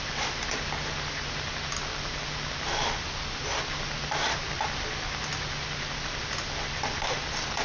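Scattered computer mouse clicks, about eight, one sharpest about six and a half seconds in, over a low steady hum.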